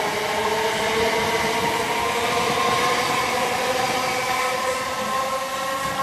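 A c2c Class 357 Electrostar electric train pulling out and speeding up. Its traction motors whine in several tones that rise slowly in pitch over the wheel and rail rumble, and the sound fades as the train draws away.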